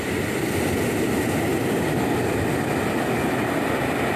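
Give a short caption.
Ocean surf breaking and washing up a sandy beach.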